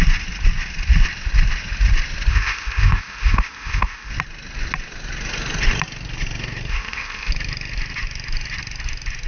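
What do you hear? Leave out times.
Action camera strapped to a moving dog, jostled with every step: rapid, uneven low thumps and rattles of the camera and its mount, with sharp clicks and wind on the microphone.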